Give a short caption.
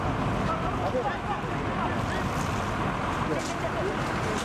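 A large fire in stacked hay bales burning with a steady rushing noise, with faint voices of onlookers over it.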